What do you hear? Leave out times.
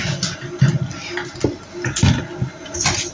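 Scattered light clicks and taps, about a dozen at irregular intervals: carrot sticks being laid and pushed about by hand in a frying pan, and a plastic bottle being moved.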